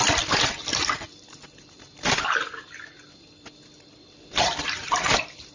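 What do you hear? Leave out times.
Water poured from a plastic container into a drinking glass and tipped out into a glass mixing bowl, glassful by glassful, as water is measured for a dough.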